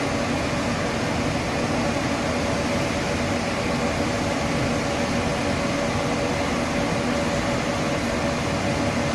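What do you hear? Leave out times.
Steady mechanical drone of building machinery: a constant hum with several fixed pitches over an even whirring noise. It is the intrusive noise being recorded as noise pollution.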